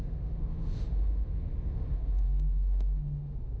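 Steady low rumble of engine and tyres heard from inside a Jeep Cherokee XJ's cabin as it drives on a snow-covered road, with a few faint ticks about halfway through.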